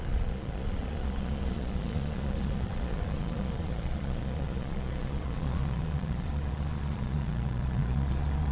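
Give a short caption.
Car engine idling steadily, heard from inside the cabin.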